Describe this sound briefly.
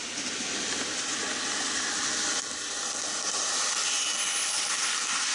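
TOMIX N-gauge model trains (Meitetsu 8800 Panorama DX and KiHa 8200) running on plastic track around a banked curve: the steady rushing, crackly rolling noise of wheels and motors, rising and falling in level as the trains come near and draw away.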